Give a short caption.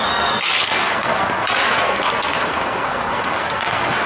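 Inline roller hockey play: a steady rolling rumble of skate wheels on the rink floor.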